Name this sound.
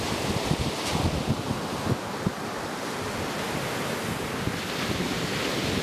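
ocean surf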